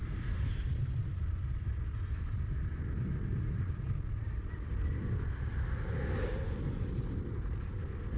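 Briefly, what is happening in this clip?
Wind buffeting the camera microphone of a bicycle coasting fast downhill: a steady, heavy low rumble mixed with road noise.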